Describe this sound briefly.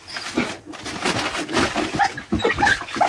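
Crumpled newspaper rubbed hard on window glass in quick strokes, rustling and crackling with short squeaks against the pane.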